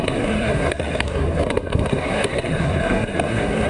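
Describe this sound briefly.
Mountain bike riding over a dirt trail, heard through a body-worn GoPro: a steady rush of wind and tyre rumble with scattered rattling knocks.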